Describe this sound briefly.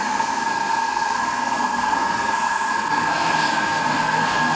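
Gravity-feed airbrush spraying paint: a steady hiss of air with a high, even whistling tone.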